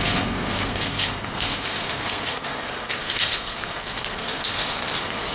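Water splashing and dripping in irregular bursts as the glass door of a front-load washing machine is rinsed with a mug of water and wiped down, with one sharper knock about three seconds in.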